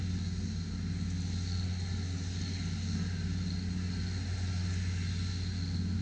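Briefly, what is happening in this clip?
A steady, unchanging low rumble with a faint hiss above it.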